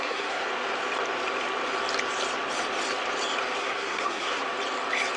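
Plastic spatula stirring undissolved borax powder into hot water in a stainless steel pot: a steady gritty scraping with scattered small clicks as the spatula and grains rub the pot. This is the stage of dissolving borax toward a saturated solution, before it clears.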